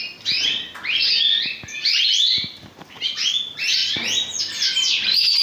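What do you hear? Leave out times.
Goldfinches of the large 'major' race (Carduelis carduelis major) singing in a cage: a continuous run of fast twittering, chirps and trills.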